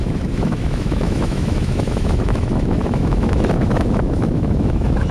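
Wind rushing over the microphone of a camera held from a moving car, a loud, steady low rumble with faint scattered crackles.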